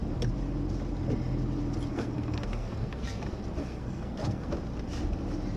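Inside a car's cabin: the engine running with a low, steady hum as the car creeps along, and scattered irregular taps of raindrops on the roof and windshield.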